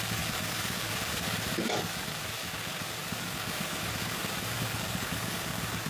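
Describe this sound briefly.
Leafy greens sizzling as they stir-fry in a metal wok, with a flat spatula scraping and knocking against the pan.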